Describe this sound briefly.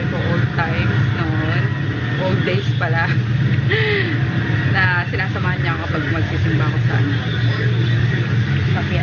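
A woman talking, over a steady low hum.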